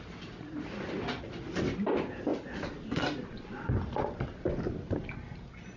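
A toddler slurping and smacking her lips as she sucks fruit jelly out of small plastic cups: a run of short, wet clicks and smacks, several a second at times.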